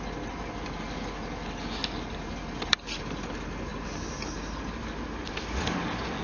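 1970 Cadillac De Ville's 472 V8 idling steadily, heard from inside the cabin while parked, with one sharp click about two and a half seconds in.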